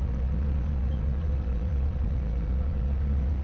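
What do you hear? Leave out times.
Massey Ferguson 8470 tractor engine heard from inside the cab, running steadily under load while pulling an eight-furrow plough.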